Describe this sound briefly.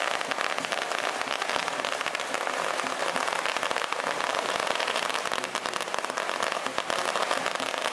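Strings of firecrackers going off in a dense, continuous crackle of rapid pops.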